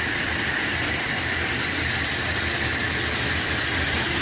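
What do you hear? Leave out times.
Several diesel freight locomotives working under power as they approach, a low engine rumble growing steadily louder.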